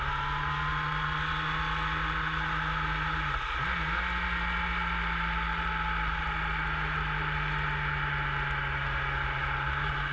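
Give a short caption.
Motorcycle engine running under way, its note rising and falling slowly.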